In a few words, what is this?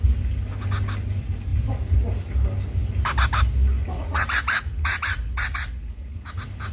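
woodpecker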